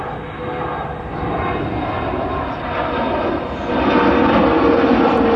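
Bombardier CRJ regional jet climbing out after takeoff: the steady rushing drone of its two rear-mounted turbofan engines with a faint steady whine, growing louder about four seconds in.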